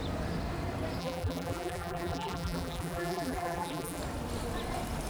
Rue de la Légion dHonneur, Saint-Denis, France - Opposite Legion dhonneur Bus Stop
This recording is one of a series of recording, mapping the changing soundscape around St Denis (Recorded with the on-board microphones of a Tascam DR-40).